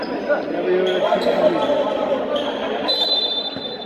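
A basketball bouncing on a hard indoor court under the chatter and voices of people in a large hall. Thin high squeaks come in during the second half.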